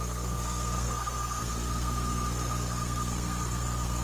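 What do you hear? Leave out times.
Steady electrical hum and a high-pitched whine over constant hiss, unchanging throughout, with a few brief dips: noise on an old videotape's audio track, with no sound of the game heard.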